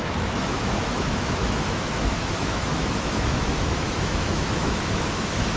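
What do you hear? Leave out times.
Waterfall pouring down a rock face onto boulders at its foot, a steady rush of falling and splashing water.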